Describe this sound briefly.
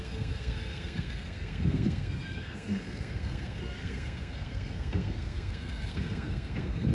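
Outdoor background noise: a steady low rumble that swells several times.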